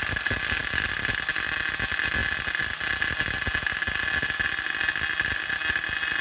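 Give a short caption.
Electric countertop blender running steadily, puréeing red chilies, garlic and water into a spice paste.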